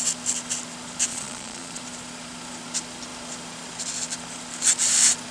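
Newsprint pages of a Silver Age comic book rustling as they are handled and turned, with a few soft crinkles and a louder page turn about four and a half seconds in.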